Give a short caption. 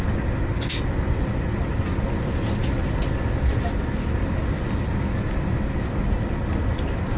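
Steady low rumble of an Italo high-speed electric train running, heard from inside the passenger cabin.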